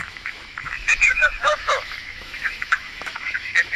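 An earlier recording played back through a handheld recorder's small speaker: thin, tinny fragments of voices, broken and choppy at first.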